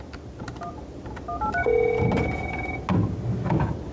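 A number is dialed on a telephone keypad: a few short beeps, then a quick run of four rising key tones. About a second of a steady ring tone made of several notes follows as the call comes through to the desk phone, and two sharp clicks come near the end.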